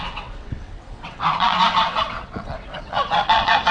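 Poultry calling loudly in two bouts of rapid, repeated cries, each about a second long, the first about one and a half seconds in and the second near the end.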